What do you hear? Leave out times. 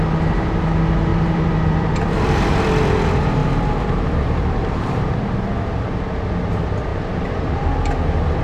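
Keio city bus running on its route, heard from inside the cabin: a steady diesel engine and drivetrain hum that shifts in pitch as the bus speeds up and slows.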